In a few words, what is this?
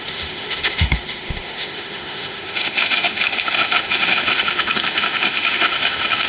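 bees and skunk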